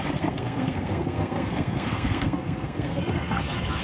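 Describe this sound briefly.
Suburban electric multiple-unit (EMU) train running at speed, its wheels rumbling and clattering on the track, heard from the open doorway.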